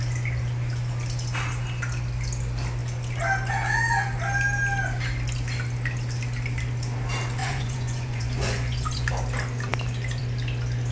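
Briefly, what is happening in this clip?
Submersible aquarium power filter running: a steady motor hum with water dripping and trickling.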